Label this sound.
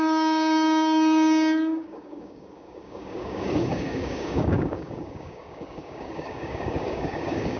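train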